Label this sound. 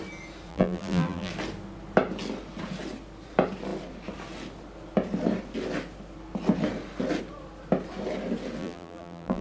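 wooden spoon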